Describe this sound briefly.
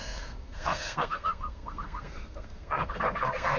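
Geese honking in repeated bouts of rapid calls.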